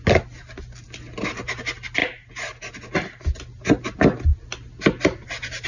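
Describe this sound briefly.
Walnut stain ink pad dabbed and rubbed along the edges of paper or card stock to distress them: a quiet, irregular run of light taps and clicks with soft scuffing in between.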